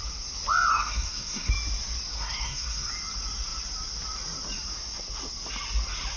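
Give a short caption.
Male lesser birds of paradise calling during their lek display: a couple of single calls.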